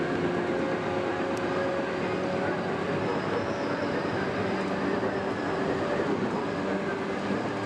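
Tokyu 8500 series electric train running, heard from its motored lead car: steady whine of the traction motors and gears over the rumble of wheels on rail.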